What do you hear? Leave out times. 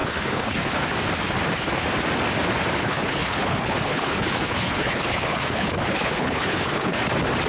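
Loud, steady wind rushing over the microphone, mixed with road and trailer noise, while riding in the open on a trailer towed behind a diesel pickup with twin exhaust stacks.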